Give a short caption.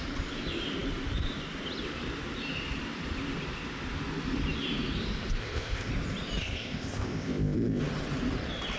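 Woodland ambience: birds chirping sporadically in the distance over a low rumbling background.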